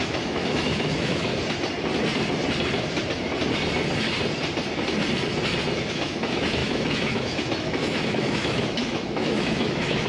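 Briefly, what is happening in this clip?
Container flat wagons of a JR Freight freight train rolling past at speed: steady wheel-on-rail rumble with repeated clacking as the wheels cross rail joints.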